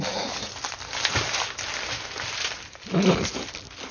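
Plastic packaging crinkling loudly and unevenly as a bundle of small plastic bags of diamond-painting drills is pulled out of its clear plastic wrap and handled. The sound starts abruptly just after the beginning.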